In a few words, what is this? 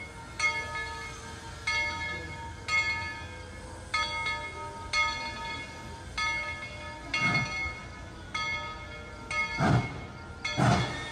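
steam locomotive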